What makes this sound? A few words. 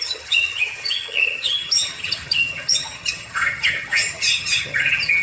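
myna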